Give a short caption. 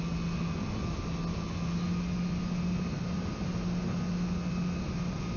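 Electric motors and propellers of a radio-controlled model plane running steadily in flight, heard from its onboard camera.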